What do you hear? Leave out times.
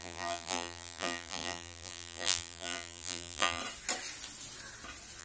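Chopped garlic and green chillies sizzling in hot oil in a nonstick frying pan, with a spatula stirring and scraping against the pan in quick, irregular strokes.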